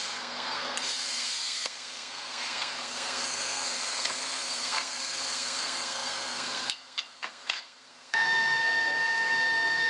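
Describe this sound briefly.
Plasma cutter cutting a steel flat bar.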